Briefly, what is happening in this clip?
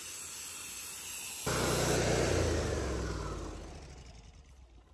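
A steady hiss.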